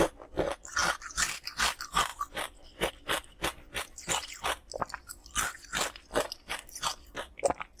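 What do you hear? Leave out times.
Ice coated in green powder being bitten and chewed: crisp, crackling crunches that come thick and fast, with almost no pause.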